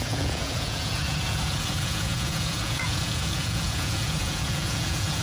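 Chicken pieces sizzling steadily in hot oil in a grill pan, over a steady low hum. A single light click about two and a half seconds in.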